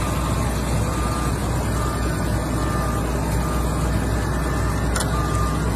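Wheel loader's diesel engine running steadily under load as it pushes a pickup stuck in sand, with a backup alarm beeping repeatedly over the rumble. A short sharp knock about five seconds in.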